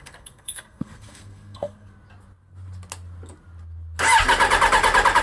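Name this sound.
motorcycle starter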